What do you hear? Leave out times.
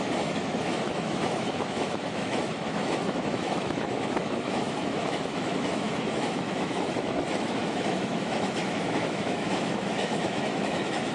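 EMD GMU30 diesel locomotive working hard under load as it draws near and passes.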